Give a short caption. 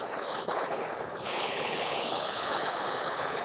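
MAPP gas hand torch burning with a steady rushing roar as its flame heats scrap 14k gold in a clay casting crucible.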